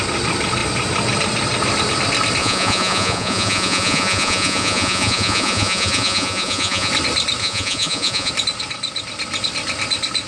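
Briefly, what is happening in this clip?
Ryobi 18-volt cordless drill running at part trigger, spinning a rusted carriage bolt against a hacksaw blade held on its threads: a steady motor whine mixed with the grating of the blade cutting the bolt.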